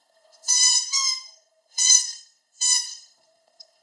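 Squeaky banana dog toy squeaking four times as it is bitten and squeezed: two squeaks close together about a second in, then one more at about two seconds and another near three seconds. Each squeak is short and high-pitched.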